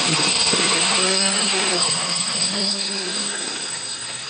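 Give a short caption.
DJI F450 quadcopter's electric motors and propellers buzzing in flight, the pitch wavering as the throttle changes. The buzz fades as it climbs away.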